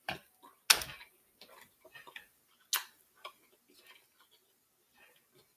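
Scattered short clicks and smacks of eating at a table, up close, loudest about a second in and again near three seconds, with fainter ticks between.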